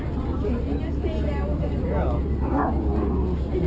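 A dog barks inside a bus crowded with people and dogs, loudest nearly three seconds in, over passengers' chatter and the steady low hum of the bus engine.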